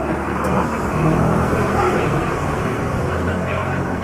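Steady low background rumble with a faint haze of noise, swelling slightly about a second in, and faint indistinct voices in the background.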